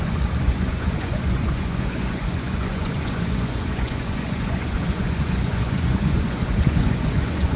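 Flowing stream rushing steadily, with a low rumble of wind buffeting the microphone.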